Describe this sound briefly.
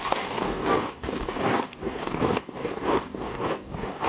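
Soft, powdery freezer frost being bitten off a spoon and chewed.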